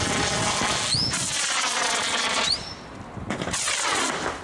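Comet 66-shot firework battery firing comet shots: each shot is a loud hissing rush lasting over a second that ends in a short, high rising squeal, two of them back to back. After that it drops back, with two shorter rushes near the end.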